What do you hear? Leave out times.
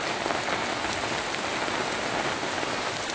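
Heavy thunderstorm rain pouring steadily onto bare earth and puddles, a dense, even hiss with close drops ticking through it.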